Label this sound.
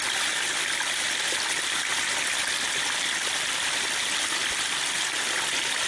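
waterfall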